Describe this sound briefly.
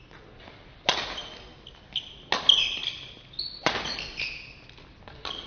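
Badminton rally.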